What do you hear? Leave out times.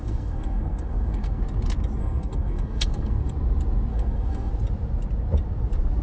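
Road noise inside a moving car's cabin.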